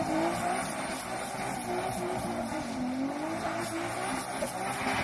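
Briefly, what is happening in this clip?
A car spinning donuts, its engine revving hard up and down while the tyres squeal continuously.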